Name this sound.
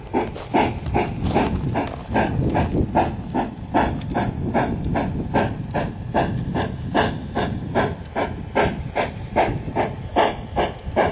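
model train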